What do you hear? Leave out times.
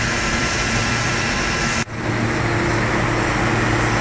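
Pressure washer running steadily, its motor and pump humming under the hiss of the water jet hitting an air conditioner's condenser coil fins.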